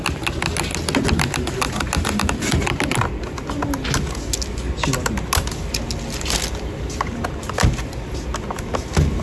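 Typing on a mechanical keyboard, a fast run of key clicks for about three seconds. After that come sparse single clicks and clacks, with a few sharp louder ones, as key switches are pulled out of a hot-swap keyboard to be replaced.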